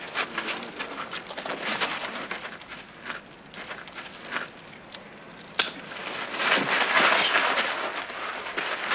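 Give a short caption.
Scuffle: shoes scraping and crunching on gravel, with clothing and bodies rubbing and knocking against a car.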